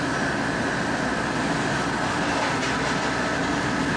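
Foam convoluter (eggcrate profile cutting machine) running steadily as a foam block is fed into its rollers: a constant low hum with a higher whine over an even mechanical noise.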